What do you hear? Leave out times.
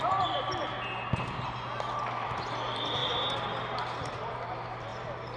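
Indoor volleyball play in a large, echoing hall: scattered ball hits and bounces, short high shoe squeaks on the court, and players' voices calling, over a steady low hum.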